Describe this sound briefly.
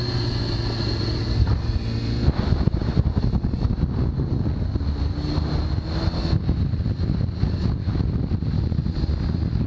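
2003 Kawasaki ZX-6R's inline-four engine through a full Hindle titanium exhaust, pulling hard several times with the pitch rising on each pull as it accelerates through the gears. Heavy wind rush at riding speed runs under it, along with a steady high whine.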